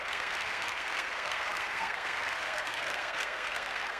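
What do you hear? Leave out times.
A large crowd applauding, loud and steady throughout.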